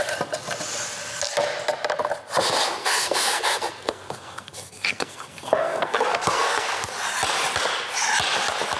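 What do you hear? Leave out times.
Hybrid flooring planks being handled and slid against each other and the floor: repeated scraping and rubbing with scattered clicks and knocks as the tongue-and-groove edges are worked into the joint.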